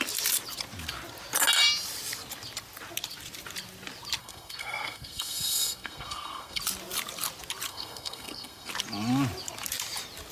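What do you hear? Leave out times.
Chickens clucking and a rooster crowing.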